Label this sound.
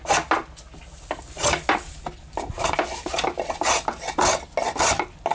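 hand plane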